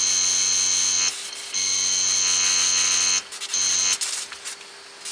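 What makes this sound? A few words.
air compressor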